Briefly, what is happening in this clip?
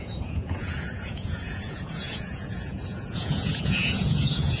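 Sandpaper rubbed by hand along the groove of a metal katana blade: a scratchy hiss in repeated strokes.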